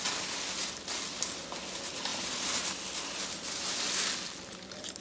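Thin plastic shopping bag rustling and crinkling as hands rummage inside it.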